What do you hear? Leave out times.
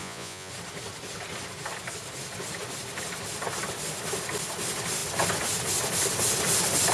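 Narrow-gauge steam locomotive running along the line: hissing steam with rapid beats and rail clatter, growing steadily louder.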